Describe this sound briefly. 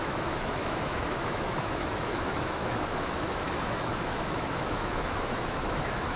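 Mountain stream babbling over rocks: a steady, even rush of water.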